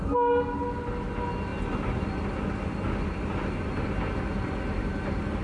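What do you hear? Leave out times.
WDP4 diesel locomotive passing with its passenger train: steady engine rumble and wheel noise.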